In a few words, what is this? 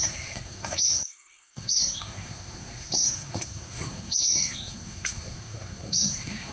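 animal calls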